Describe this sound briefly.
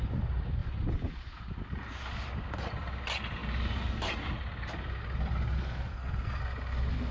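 Steel brick trowel scraping mortar off a board and knocking against bricks as they are laid: many short scrapes and taps.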